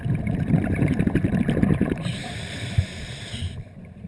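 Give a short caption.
Scuba diver breathing through a regulator, heard through the camera housing.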